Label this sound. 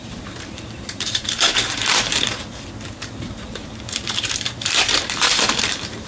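card pack wrapper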